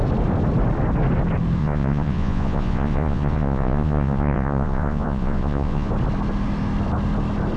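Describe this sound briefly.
Vitacci XMT 250 motorcycle engine running steadily under light acceleration from about 30 to 40 mph, with wind rushing over the microphone.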